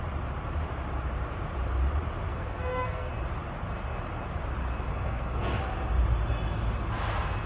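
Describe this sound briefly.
Steady low rumble of trucks running at a distant freight yard.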